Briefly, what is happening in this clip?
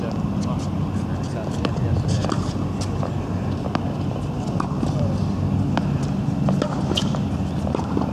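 Tennis ball being hit back and forth on a hard court.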